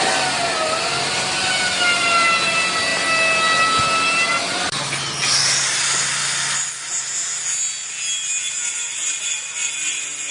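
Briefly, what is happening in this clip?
Maktec handheld circular saw cutting through end-grain wood blocks, its motor whine wavering and dipping in pitch as the blade works through the wood. The sound changes abruptly several times.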